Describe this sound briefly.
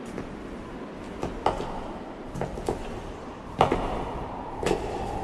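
Wooden craft sticks and a wooden clothespin clicking and knocking against a wooden tabletop as they are laid out and handled: about a dozen sharp clicks.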